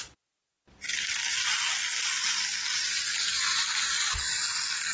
Sound effects > Other
Feather - Rustle
Feather stroked on a soft textile surface * No background noise. * No reverb nor echo. * Clean sound, close range. Recorded with Iphone or Thomann micro t.bone SC 420.
tear, feather, bird, rip, scratch, soft, cloth, rustle, plume, tearing, textile, clothes, clothing, touch, feathers, moving, movement, stroke, ripping, shirt, paper, birds, caress, fabric, rustling